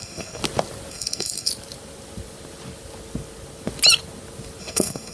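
A Maine Coon kitten gives one short, high, wavering squeaky mew about three and a half seconds in. Otherwise near quiet, with faint small clicks from the kittens scuffling.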